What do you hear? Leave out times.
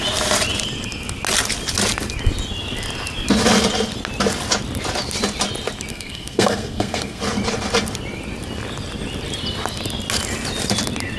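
Open wood fire of burning birch logs crackling.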